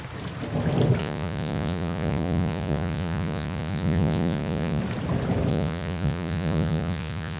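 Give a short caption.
Steady spring rain falling.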